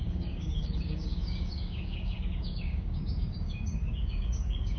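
Outdoor ambience: small birds chirping repeatedly over a steady low rumble.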